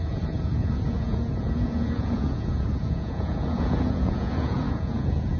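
Gusty wind buffeting the microphone: a rough low rumble with a hiss above it, growing a little louder after about a second.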